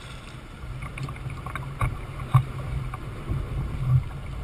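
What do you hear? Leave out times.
Jackson Coosa kayak moving across flat water.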